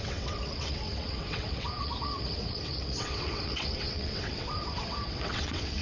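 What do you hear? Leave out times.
Outdoor ambience: a steady high-pitched insect chirring.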